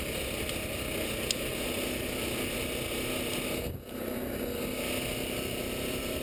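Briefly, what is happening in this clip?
Yamaha Grizzly 700 ATV's single-cylinder engine running steadily under way on a dirt track.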